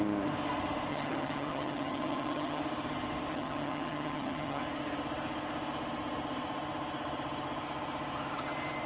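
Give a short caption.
Energy Storm-type amusement ride running empty.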